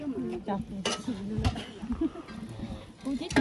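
A few sharp clicks and knocks, the loudest pair near the end, over faint voices in the background.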